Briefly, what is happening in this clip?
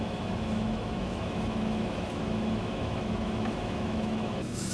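Bernardi dough mixer running as it kneads pizza dough in its bowl: a steady motor hum with a regular pulsing throb.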